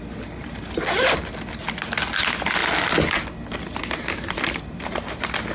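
Thin plastic bags holding spare tri-blade propellers crinkling and rustling as they are handled and pulled out of a mesh pocket, in a few bouts with a light knock about three seconds in.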